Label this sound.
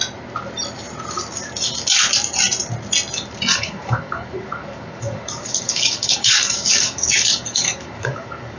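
card pack wrapper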